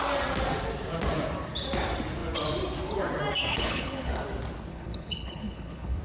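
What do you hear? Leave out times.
Players' voices calling out across a large gymnasium hall, mixed with repeated hits of a soft volleyball being passed and struck during a rally.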